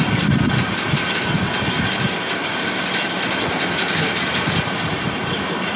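Gusty wind buffeting the microphone, with a steady rush and light, rapid ticking throughout.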